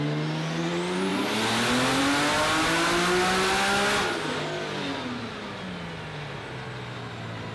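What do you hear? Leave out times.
Car engine running steadily.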